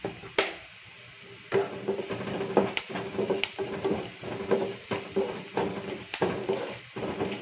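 Wooden spatula stirring and scraping sliced onions and green chillies in a nonstick frying pan as they sauté toward brown, with a light sizzle. It starts up about two seconds in, with several sharp knocks of the spatula against the pan.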